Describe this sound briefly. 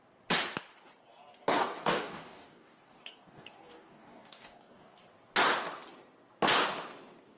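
Rifle and handgun shots on a shooting range firing line.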